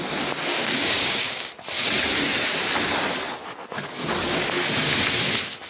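Paint roller running over wet paint on a wall, a sticky hiss with each pass, about four long strokes with short breaks between. It is the light laying-off pass that flattens the roller texture out of the fresh paint.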